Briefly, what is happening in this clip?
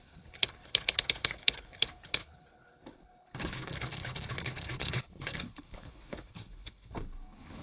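Car handling at night: a quick run of sharp clicks.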